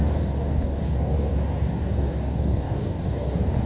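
GE GEU-40 diesel-electric locomotive with a GEVO-12 diesel engine, running with a steady low rumble as it approaches.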